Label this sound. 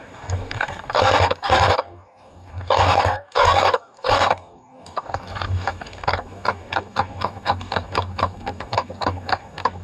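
footsteps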